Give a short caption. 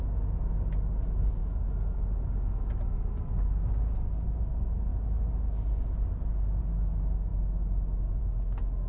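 MAN TGX 18.440 truck's six-cylinder diesel engine running under way with road noise, heard from the cab.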